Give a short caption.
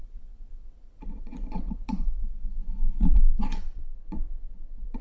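Irregular clicks, taps and short rustles of things being handled close to the microphone, over a low hum.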